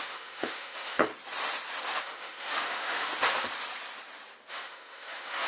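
Plastic shopping bag rustling as groceries are rummaged through and handled, with a few light knocks, the sharpest about a second and a second in.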